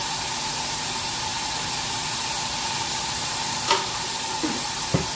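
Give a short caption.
Onion puree with cumin seeds frying in oil in a stainless steel saucepan.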